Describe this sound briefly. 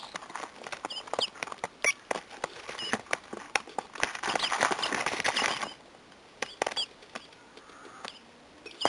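Guinea fowl keets pecking grain crumble from a hand and a feed pan: rapid sharp taps of beaks on the feed, with high squeaky cheeps now and then.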